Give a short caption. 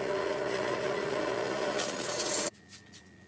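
Drill press drilling steel square tubing.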